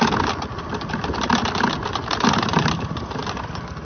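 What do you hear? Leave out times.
Motorcycle engine running while being ridden along a rough dirt road, with road noise over it and a few sharp knocks from bumps.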